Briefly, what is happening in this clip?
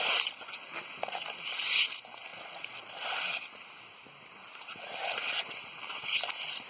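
Tall dry tussock grass swishing and rustling as it brushes against the camera and walkers' legs, in irregular short bursts.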